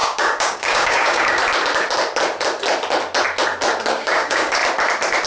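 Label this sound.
clapping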